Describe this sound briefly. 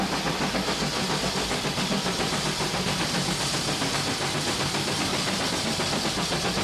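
GWR 2-8-0 steam locomotive No. 3850 working hard on a mineral-wagon freight, its exhaust beating fast and evenly with plenty of steam hiss.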